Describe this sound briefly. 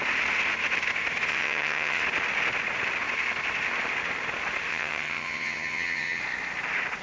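Go-kart heard from onboard while lapping: a steady rushing hiss with a faint whine that shifts in pitch through the corners.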